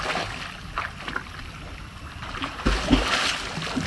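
Pond water splashing and sloshing as people swim, in an uneven patter of small splashes, with a louder rush of noise a little past two and a half seconds in.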